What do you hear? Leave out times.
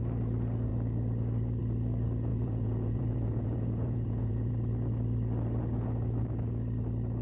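Boat engine running steadily, a constant low drone, with noise of wind and water around it.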